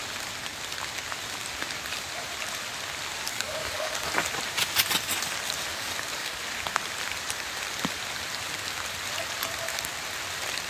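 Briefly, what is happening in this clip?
Light rain pattering on forest leaves: a steady hiss with scattered ticks of individual drops.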